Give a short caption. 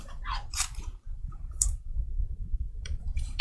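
Trading cards being handled on a table: a scattering of light clicks and rustles of card stock.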